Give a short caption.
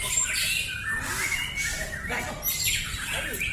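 Many caged white-rumped shamas (murai batu) singing against each other at once: a dense tangle of overlapping whistled phrases, quick chips and harsh squawking calls.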